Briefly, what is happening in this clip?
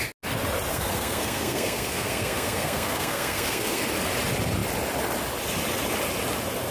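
Small sea waves breaking and washing up a sandy beach.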